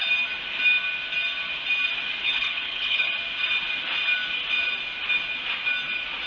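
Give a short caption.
Narrow-gauge K36 2-8-2 steam locomotive and its passenger cars rolling slowly past.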